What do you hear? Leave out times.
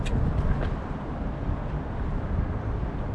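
Steady low outdoor rumble of wind on the microphone and distant city traffic.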